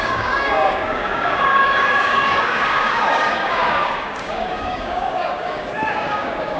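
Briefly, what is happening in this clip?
Several people talking at once across a sports hall, the voices overlapping and indistinct.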